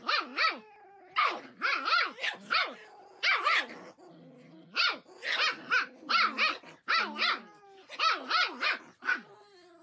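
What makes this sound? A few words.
dog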